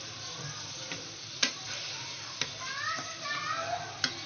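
Chopped onion and garlic sizzling in hot oil in a metal karahi while a wooden spatula stirs them, with three sharp knocks of the spatula against the pan about a second apart.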